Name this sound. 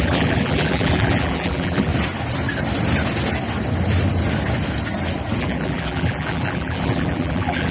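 bus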